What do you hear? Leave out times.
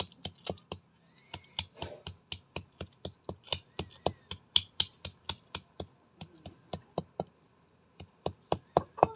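Chickens pecking at hard dirt close by: runs of sharp, rapid beak taps.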